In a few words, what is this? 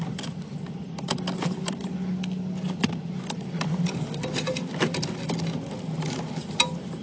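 plastic parts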